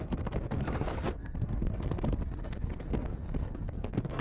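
Heavy wind buffeting the microphone of a speedboat running at speed, with irregular gusty thumps over the low, steady sound of its Suzuki 300 hp outboard motor.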